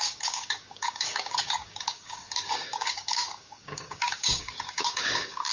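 Cheap dial combination padlock being handled, its dial clicking as it is spun by hand: a run of irregular light clicks and small metallic rattles.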